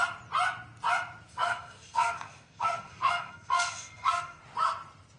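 Dog barking steadily, about two barks a second, until it stops about four and a half seconds in.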